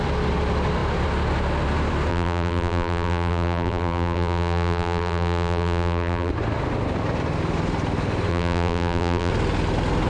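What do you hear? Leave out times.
Go-kart engine running under load as the kart is driven around a track, its pitch dropping and rising a few times through the corners.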